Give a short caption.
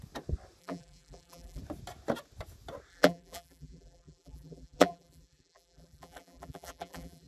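Plastic rear-view camera and trunk-handle housing being pressed and snapped into the trunk-lid recess: a series of small clicks and knocks.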